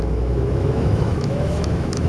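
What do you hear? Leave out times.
Volvo B7RLE bus's six-cylinder diesel heard from inside the saloon.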